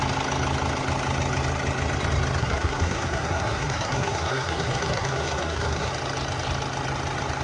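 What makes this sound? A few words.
truck engine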